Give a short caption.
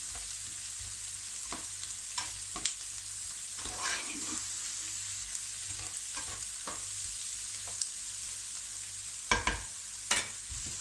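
Diced onions and red peppers sizzling steadily in a frying pan over high heat.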